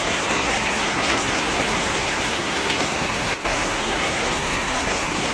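Steady rain falling on leafy garden plants and the yard, with one brief dip a little past halfway.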